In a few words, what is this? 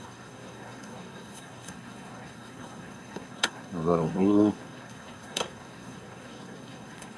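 rotary tool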